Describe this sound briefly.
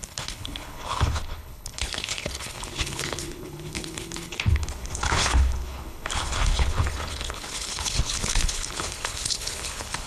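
Dyed Chalklate gym chalk blocks crushed and crumbled by hand: crunching and crackling, with several sharp snaps as blocks break apart.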